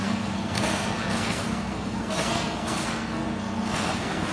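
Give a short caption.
Factory-floor noise in a rebar mesh production shop: a steady machine hum.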